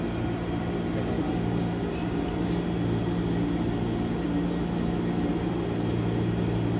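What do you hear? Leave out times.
Steady hum inside a KRL Commuter Line electric train carriage.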